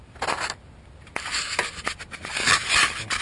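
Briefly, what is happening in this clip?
Self-propelled lawnmower drive belt being worked off its pulley by gloved hands, scraping and rubbing against the pulley and mower housing.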